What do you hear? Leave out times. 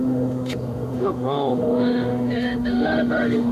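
A steady low hum like a distant motor.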